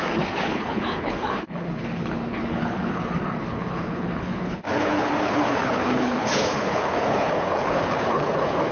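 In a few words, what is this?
subway train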